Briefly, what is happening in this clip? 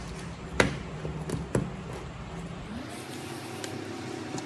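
Small metal tools and phone parts clicking and tapping on a workbench during a smartphone teardown: scattered sharp clicks over a steady low hum.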